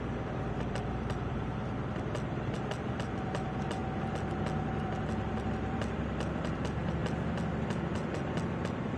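A Dodge 2500's 12-valve Cummins 5.9-litre inline-six turbodiesel running steadily under load, heard from inside the cab. Frequent sharp rattles and knocks, several a second, come as the truck rolls over a rough dirt track. A thin whistle fades out about six seconds in.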